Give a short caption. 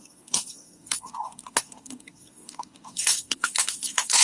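Thin plastic protective film being peeled off a new smartphone's screen: a few sharp clicks.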